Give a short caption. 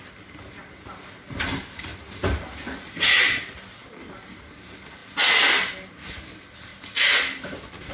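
Handling of an inflated vinyl kiddie pool: scattered light knocks and rubs.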